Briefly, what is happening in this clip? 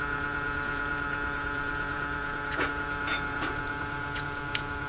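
Close-up eating sounds: fried tofu and rice chewed with scattered wet mouth clicks and lip smacks, over a steady electrical hum.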